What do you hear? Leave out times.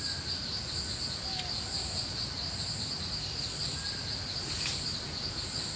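Forest ambience: insects trilling steadily on a high note.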